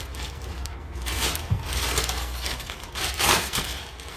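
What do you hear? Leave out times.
Clear plastic packaging crinkling and rustling in irregular bursts as it is pulled off a new longline fishing torpedo, with a sharper knock or two.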